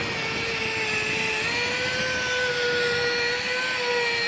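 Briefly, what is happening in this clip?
The motor of a portable on-site crankpin machining rig, running as a steady whine.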